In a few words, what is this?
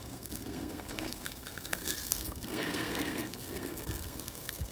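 meat tearing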